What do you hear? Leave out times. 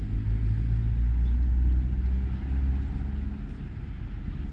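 A road vehicle passing close by.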